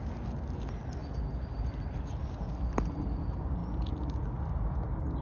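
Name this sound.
footsteps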